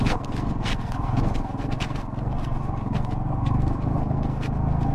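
Motorcycle engine running steadily at low speed, with frequent knocks and rattles as the bike rolls over a loose, stony dirt track.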